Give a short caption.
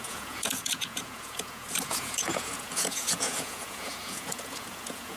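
Scattered sharp clicks and plastic snaps from a screwdriver prying up the little clamps that hold a VW VR6's PCV breather hose on the intake, with the hose being worked loose.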